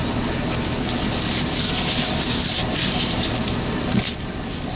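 Gloved hands handling plastic paint squeeze bottles: a crinkly rustle, then two sharp clicks, one about four seconds in and a louder one near the end.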